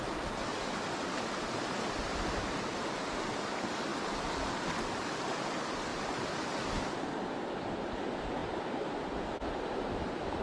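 Fast-flowing mountain river rushing over rocks and riffles, a steady full roar of water that turns duller about seven seconds in.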